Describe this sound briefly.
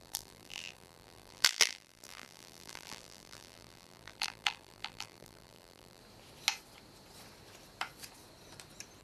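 Scattered sharp metal clicks and clinks of hand tools and brake parts as the hydraulic brake levers are taken off a mountain bike's handlebar.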